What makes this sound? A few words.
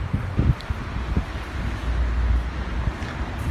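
wind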